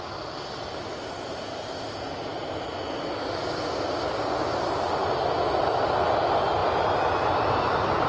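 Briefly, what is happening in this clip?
A pair of Douglas A-4 Skyhawk turbojet engines running at low power as the jets taxi onto the runway.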